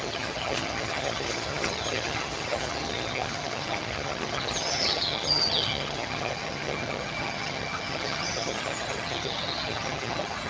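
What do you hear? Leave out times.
Small woodland birds singing and calling in short high phrases, several times, over the steady sound of a shallow brook.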